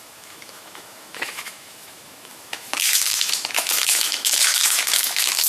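Foil wrapper of a Flesh and Blood Welcome to Rathe booster pack crinkling and tearing as it is ripped open by hand, starting about halfway in; before that only a faint rustle.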